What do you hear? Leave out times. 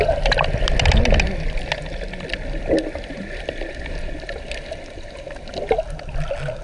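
Muffled water heard through an action camera's waterproof housing held underwater.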